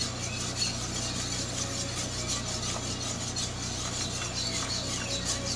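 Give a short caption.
Wire whisk stirring steadily in a stainless steel saucepan, its wires scraping and ticking against the pan as milk is whisked into a flour and sugar mixture to cook a pudding base.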